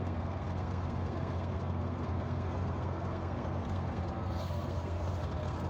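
Steady low rumble of tyre and engine noise inside a car cruising at highway speed, with a faint extra hiss for a second or so about four and a half seconds in.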